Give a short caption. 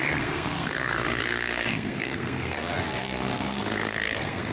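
Several motocross bikes racing, their engines revving up and dropping back over and over as they take the jumps and turns, one engine note overlapping another.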